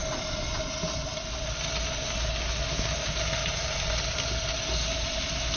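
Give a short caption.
Chicken drumsticks sizzling on a foil-lined sheet pan under an oven broiler: a steady hiss with faint crackles.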